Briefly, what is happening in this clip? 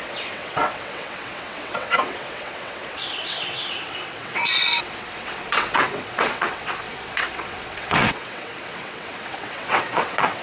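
Metal tools and engine parts clinking and knocking against each other on a bare engine block, in scattered sharp knocks.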